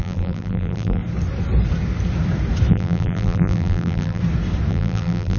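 Steady low rumble with a hiss over it: blizzard wind and the engines of cars stuck in a snowbound traffic jam.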